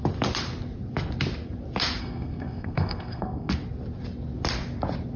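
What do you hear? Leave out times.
New luxury vinyl plank flooring cracking at its tongue-and-groove joints under slow footsteps, a fault of the freshly laid floor.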